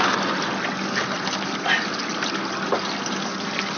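Water splashing and trickling as a hooked catfish thrashes at the surface and is scooped up in a landing net, with a few faint knocks.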